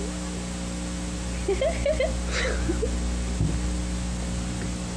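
Steady electrical hum under a few short, soft giggles about two seconds in, followed by a single soft thump.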